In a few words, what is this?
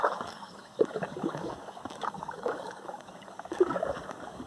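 kayak paddle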